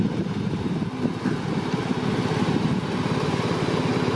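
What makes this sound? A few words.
motorcade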